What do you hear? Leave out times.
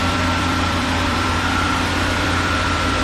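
Heavy diesel engine running steadily, a constant low hum with a faint steady high whine above it.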